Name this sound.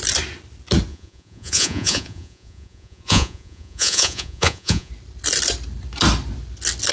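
trading cards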